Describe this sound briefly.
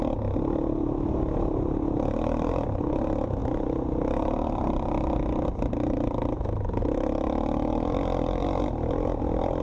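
ATV engine running hard on a dirt track, its pitch rising and falling as the throttle is worked through the corners and straights.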